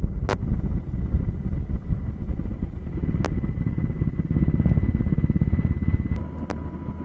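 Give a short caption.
Helicopter engine and rotor noise heard from on board.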